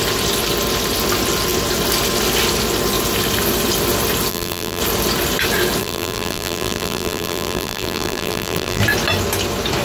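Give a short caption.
Butter sizzling steadily in a hot skillet as cubes of ground beef fry. A few sharp clicks of a knife striking a ceramic plate cut through it.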